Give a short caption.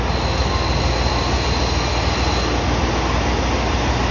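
KiHa 47 diesel railcar train pulling slowly into a station platform: a steady low rumble of its diesel engines and wheels on the rails.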